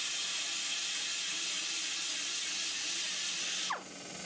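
Handheld pneumatic tool running at full speed with a steady, hissing whine as it bores out a wheel stud hole in a rear wheel hub so an oversized bolt will pass through. Near the end it winds down with a falling pitch, then runs on more quietly.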